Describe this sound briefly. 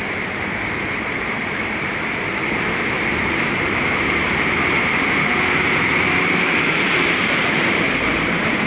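Steady drone and rushing noise of a ferry's machinery and ventilation on the vehicle deck.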